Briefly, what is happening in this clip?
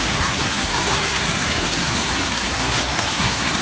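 Water from a garden water feature running fast over a paved stone surface and spilling over a stone ledge into the pool below, a steady, even rush of splashing water.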